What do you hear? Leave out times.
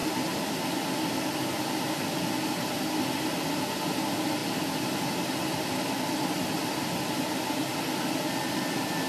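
Aircraft engine and airflow droning steadily in flight, heard from inside the cabin, with no change in pitch or level.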